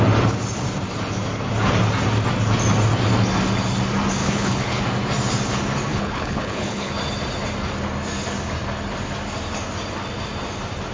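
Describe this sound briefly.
SAN diesel locomotive passing and drawing away.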